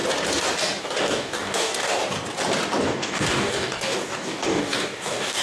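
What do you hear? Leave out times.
Paper sticky notes being peeled off a wall and pressed back by several hands: a busy run of quick, irregular rips and rustles.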